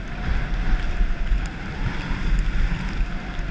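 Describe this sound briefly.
Skis sliding over the snow of a piste in a steady hiss, with wind buffeting the camera's microphone in low thumps throughout.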